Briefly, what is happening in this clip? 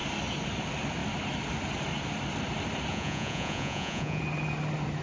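A heavy engine running steadily, a loud low drone under a rushing hiss.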